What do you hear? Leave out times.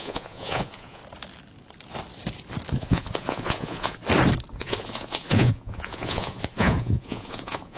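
Hands squeezing and kneading a thick clear slime mixed with clay and glitter, giving a fast irregular run of sharp wet clicks and pops as air pockets in the slime burst.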